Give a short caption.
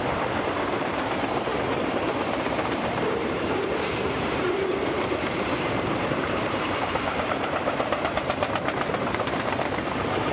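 Cars of a long passing train rolling by at steady speed, the steel wheels clicking over the rail joints in a fast, even rhythm.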